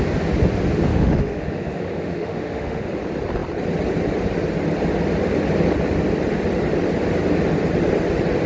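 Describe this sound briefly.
Steady low rumble of wind on the microphone and a calm sea, with a faint steady hum underneath.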